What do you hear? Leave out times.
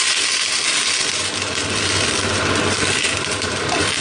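Rosemary and vine cherry tomatoes frying in hot oil in a small square pan.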